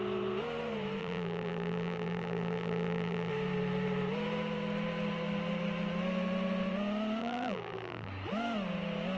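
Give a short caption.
FPV quadcopter's brushless motors whining.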